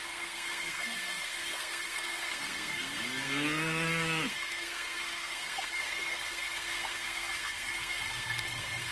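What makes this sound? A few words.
cow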